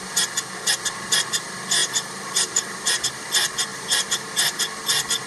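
Surface grinder wheel grinding a high-speed steel blank: a steady machine hum starts abruptly, with bursts of grinding hiss about two to three times a second as the wheel bites the steel.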